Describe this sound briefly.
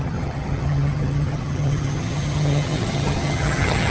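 City road traffic: motor vehicles running past on a busy street.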